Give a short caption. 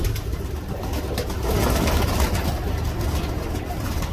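A flock of domestic pigeons cooing softly, with faint scattered ticks.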